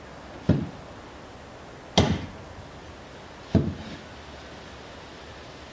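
A spade being driven into garden soil, three sharp strikes about a second and a half apart, each with a short tail.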